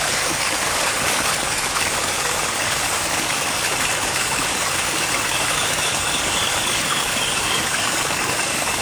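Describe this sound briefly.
Steady rush of running water, like a stream, with faint thin high tones above it.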